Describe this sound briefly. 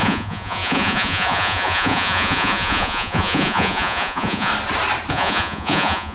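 A hand mixing fine, freshly dampened fishing groundbait in a plastic box: a gritty rubbing rustle made of irregular strokes, with a few sharper scrapes.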